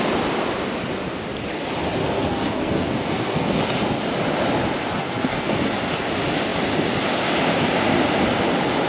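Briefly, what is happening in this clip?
Small waves breaking and washing up a sand beach in a steady rush, with wind buffeting the microphone.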